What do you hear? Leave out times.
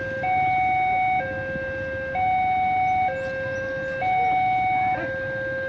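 Railway level-crossing warning alarm sounding a steady two-tone hi-lo signal.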